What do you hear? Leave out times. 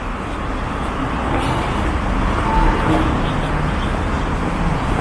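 Distant road traffic: a steady low rumble that swells slightly, with three brief faint high tones.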